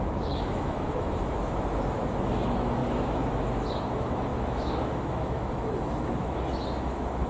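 Distant, steady drone of a Diamond DA62's two turbo-diesel piston engines passing overhead, with a small bird's short falling chirps a few times.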